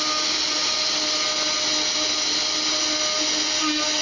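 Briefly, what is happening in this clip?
Spindle of a mini 500 W CNC router running at a steady high pitch while its 4 mm bit carves a relief into a wooden panel.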